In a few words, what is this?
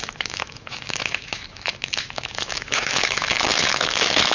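candy wrapper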